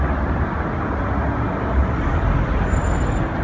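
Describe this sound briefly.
Outdoor city ambience: a steady hum of road traffic.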